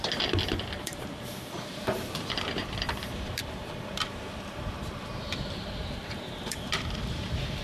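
Hand wire strippers clicking and snipping on a solar cable's ends, stripping them for splicing: a handful of short sharp clicks at uneven intervals over a steady low rumble.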